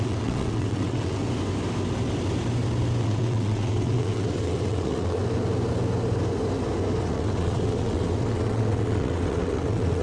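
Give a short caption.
Light propeller aircraft's engine droning steadily in cruise flight, heard from inside the cockpit with airflow noise over it.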